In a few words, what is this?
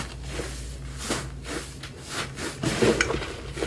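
slime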